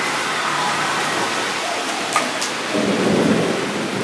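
Steady rain falling onto a shallow puddle on the ground, with scattered small drip ticks. The sound grows fuller and deeper about two and a half seconds in.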